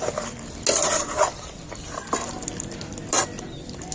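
Metal spatula stirring thick curry in a metal kadai, with about four sharp clinks and scrapes against the pan at uneven intervals.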